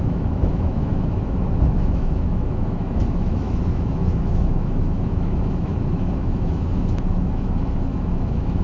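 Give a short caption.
Steady engine drone and running rumble heard inside the cabin of a KiHa 54 diesel railcar.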